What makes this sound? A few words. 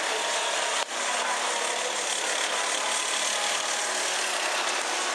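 go-kart engine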